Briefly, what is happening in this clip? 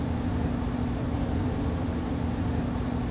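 Steady hum and hiss with one constant low tone, unchanging throughout.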